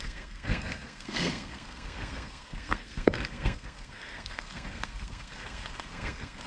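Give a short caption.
Mountain bike descending a dirt and leaf-litter trail: knobby tyres rolling and crunching over the ground, with the bike rattling and knocking irregularly over roots and rocks.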